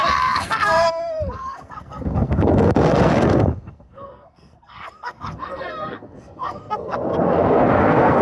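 Riders on a slingshot reverse-bungee ride screaming as the capsule flies, with two loud rushes of wind over the microphone, one about two seconds in and a longer one near the end.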